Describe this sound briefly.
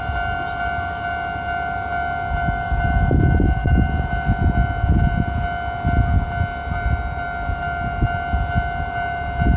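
Japanese railway level-crossing alarm ringing a rapid, evenly repeating two-tone clang while the barrier arms come down, signalling an approaching train.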